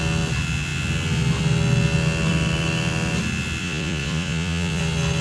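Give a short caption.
Tattoo machine buzzing steadily while filling ink into practice artificial skin, the hum dipping briefly a few times.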